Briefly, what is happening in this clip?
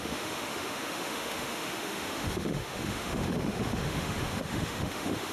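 Wind buffeting the camera microphone: a continuous rushing noise that rises and falls in irregular gusts.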